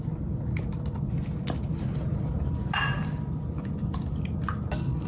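Plastic-gloved hand mixing thick yogurt-and-besan marinade over fish in a ceramic bowl: faint wet squishes and small scattered clicks, with one sharper click about three seconds in.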